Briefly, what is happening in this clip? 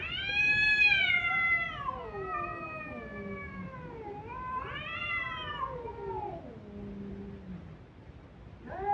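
Domestic cats caterwauling at each other in a standoff: long drawn-out yowls that swell up in pitch and sink back down.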